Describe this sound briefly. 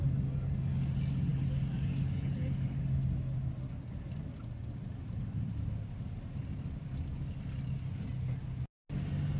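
Car engine and road noise heard from inside the cabin while driving, a steady low hum.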